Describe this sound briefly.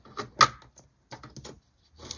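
Light plastic clicks and taps as a small toy figure on a plastic base is handled and set down upright on a hard surface.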